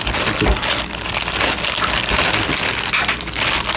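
Plastic freezer bag crinkling in a dense run of short crackles as a hand mixes lamb pieces and marinade inside it.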